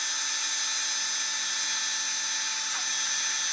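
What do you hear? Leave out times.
Milling machine spindle spinning a sandpaper disc against the face of a cast silicon-bronze plaque: a steady motor whine with an even sanding hiss.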